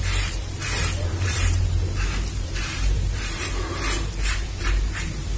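Merkur 39C slant-bar safety razor with a Gillette 7 O'clock Super Platinum blade scraping through lathered stubble in short strokes, a soft rasp with each stroke, roughly two a second, on the second pass across the grain.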